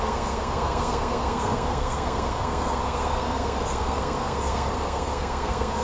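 Honey bees buzzing steadily around an open hive, a continuous hum. Faint, short high chirps repeat about twice a second over it.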